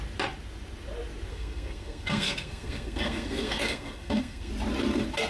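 Long metal ladle stirring mutton pieces in gravy in a large metal cooking pot, knocking and scraping against the pot about half a dozen times, over a steady low hum.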